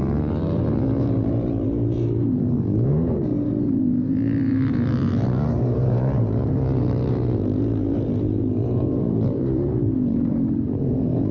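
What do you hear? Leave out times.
Motocross dirt bike engine racing under hard throttle, heard from a camera mounted on the bike, its revs rising and falling continuously through the whole stretch.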